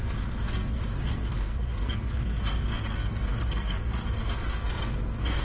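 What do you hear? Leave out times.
Train horn sounding over the steady rumble of a train running at speed.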